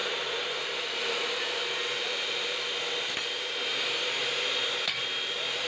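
A few hammer knocks on red-hot metal held in tongs on an anvil, about three and four and a half seconds in, over a steady whirring motor hum.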